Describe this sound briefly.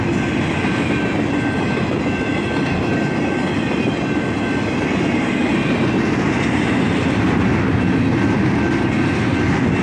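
BNSF double-stack intermodal container train rolling past.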